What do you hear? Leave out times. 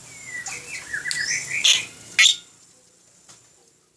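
Caged black drongo calling.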